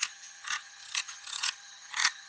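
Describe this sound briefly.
Power screwdriver driving screws into MDF furniture panels and cabinet hinge plates.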